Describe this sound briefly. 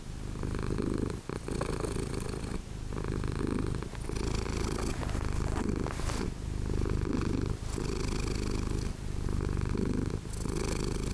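Domestic cat purring close to the microphone while having its chin scratched.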